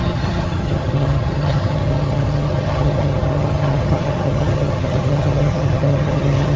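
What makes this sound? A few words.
bulldozer engine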